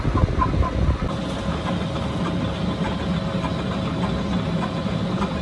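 Metal lathe running while a hob in the chuck cuts teeth into a brass worm wheel. Light ticks about three times a second over a low rumble at first, then after an abrupt change a second in, a steady hum.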